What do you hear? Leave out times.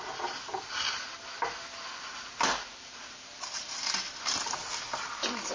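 Glass jars and a utensil being handled in kombucha making: irregular clinks and knocks.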